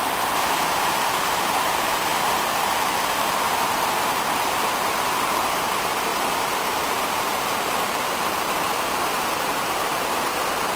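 Havasu Creek rushing over small cascades and rapids: a loud, steady rush of white water with no breaks.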